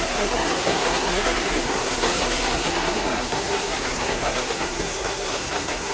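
R62A subway train rolling on an elevated steel track and slowing as it comes into the station: a steady rumble of wheels on rail with some clatter, slowly getting quieter.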